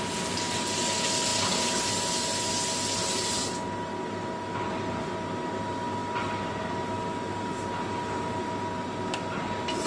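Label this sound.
water tap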